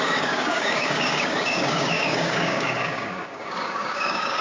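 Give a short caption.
Electric motor and gear whine of a 1/10-scale RC crawler on an Element Enduro Trailwalker chassis driving on a dirt trail.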